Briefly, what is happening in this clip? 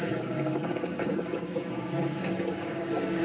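City street traffic running steadily.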